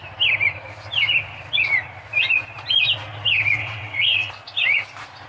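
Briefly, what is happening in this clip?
American robin singing.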